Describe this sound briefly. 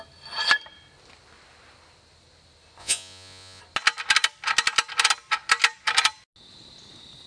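Metal clinks from hammock-stand tubes and a carabiner being handled.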